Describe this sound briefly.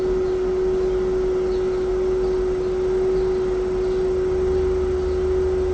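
A single steady pure tone, held unchanged at one pitch without fading, like a sustained sine or tuning-fork tone, over a faint low hum.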